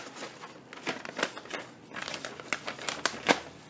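Paper and a kraft padded mailer crinkling and rustling as a folded sheet is pulled out of the envelope and opened, with irregular crackles throughout.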